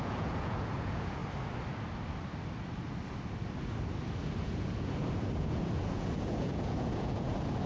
旭海牡丹灣, Mudan Township - At the beach
At the beach, Sound of the waves, wind
Zoom H2n MS+XY
2 April 2018, ~13:00